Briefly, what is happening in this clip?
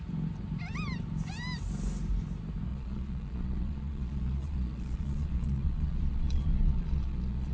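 A nursing mother cat purring steadily while her six-day-old kittens suckle.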